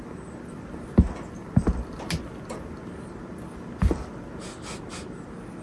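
Kitten playing rough inside a wire cage: a few dull thumps, about a second in, twice around two seconds and again about four seconds in, as it pounces and bats at a hanging plush toy, with light taps and clicks near the end.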